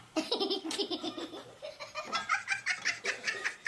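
Laughter in rapid repeated bursts, starting with a loud burst and running on in strings of quick ha-ha pulses.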